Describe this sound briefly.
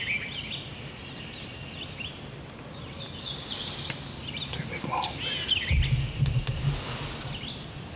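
Small songbirds chirping and singing over quiet outdoor background noise.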